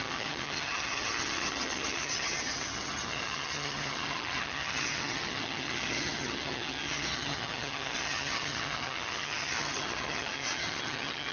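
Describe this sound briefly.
Freight train cars rolling past, their wheels clattering rhythmically over the rails, with high-pitched wheel squeal coming and going.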